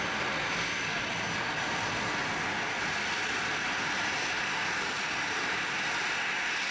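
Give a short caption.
Boeing 777 freighter's GE90 jet engines at takeoff thrust as the aircraft rolls down the runway: a loud, steady jet roar.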